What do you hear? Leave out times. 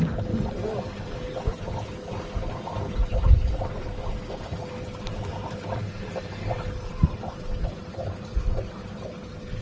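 Lake water trickling and lapping against a pontoon boat, with a faint steady hum and a low uneven rumble underneath.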